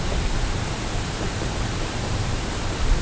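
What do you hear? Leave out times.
Steady hiss of background noise on the recording.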